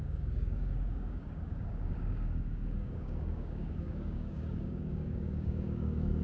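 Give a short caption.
Motor vehicles passing on a road.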